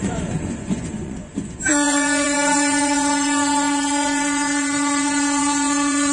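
A passenger train running slowly, with rumble and wheel clatter. About one and a half seconds in, a locomotive horn starts one long, steady blast that is still sounding at the end.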